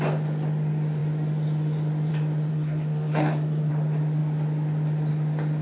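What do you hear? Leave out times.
Microwave oven running with a steady low hum while it heats date-palm jaggery to soften it. A few light clicks and knocks of kitchen utensils sound over it.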